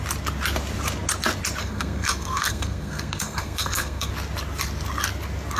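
A person chewing a cooked scorpion, its crisp shell giving a string of irregular crunches.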